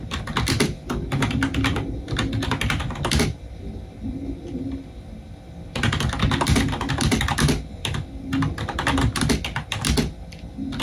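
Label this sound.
keyboard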